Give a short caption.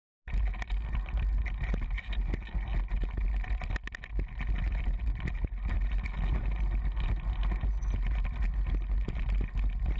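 Heavy wind buffeting and ride rattle on a moving helmet- or bike-mounted action camera sealed in its housing, descending a dirt trail.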